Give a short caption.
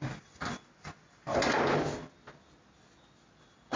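Sheet-metal and plastic control console of a top-load washer being handled and tipped back: a series of short knocks and scrapes.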